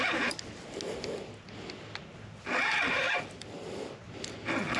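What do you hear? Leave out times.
Fishing reel buzzing in three spurts, the last the longest, as a hooked fish is played.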